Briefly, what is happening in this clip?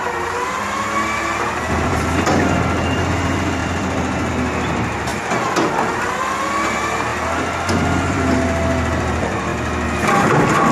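McNeilus front-loading garbage truck lifting a container over the cab and dumping it into the hopper.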